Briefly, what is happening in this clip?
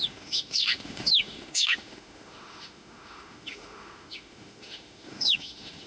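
Eurasian tree sparrows chirping again and again, with wing flaps as they land and jostle on a hand full of seed.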